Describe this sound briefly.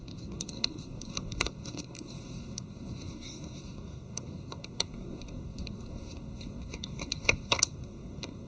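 Small precision Phillips screwdriver undoing the tiny screws of a Samsung Galaxy Ace's plastic rear housing: faint, irregular clicks and scratches of the bit working in the screw heads and of the phone being handled.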